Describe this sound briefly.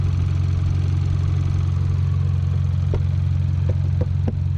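2018 Hyundai Elantra Sport's 1.6-litre turbocharged four-cylinder idling steadily, heard at close range in the open engine bay, running on newly fitted HKS iridium spark plugs.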